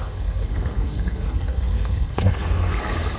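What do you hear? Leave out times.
A rooster crowing over a steady, high insect buzz of crickets or cicadas.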